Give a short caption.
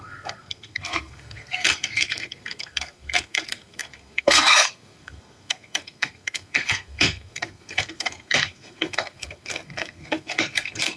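Irregular small clicks, taps and scrapes of a plastic toy train cattle car being handled and pulled apart by hand.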